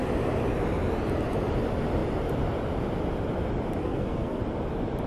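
Steady rushing of river water pouring over a concrete weir and churning below it, an even noise with no breaks.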